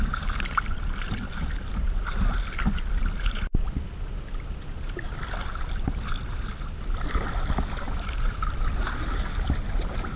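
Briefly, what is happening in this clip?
Kayak paddle strokes dipping and splashing, with water lapping against the hull over a low steady rumble.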